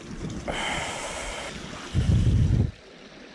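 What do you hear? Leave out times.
Creek water running as a steady rush.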